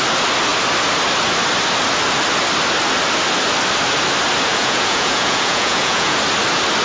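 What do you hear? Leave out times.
Shizuku Falls, a two-tier waterfall about 30 m high, pouring into its plunge pool: a loud, steady rush of falling water.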